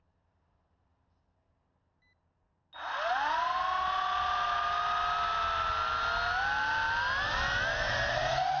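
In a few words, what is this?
quadcopter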